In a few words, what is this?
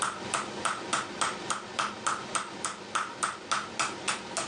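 hammer on anvil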